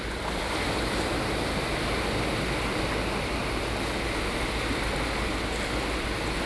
On the banks of the port, sound of the waves
Zoom H4n+Rode NT4(soundmap 20120711-25 )